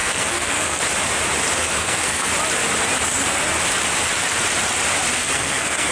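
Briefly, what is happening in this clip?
Steady rush of floodwater flowing around people wading through it.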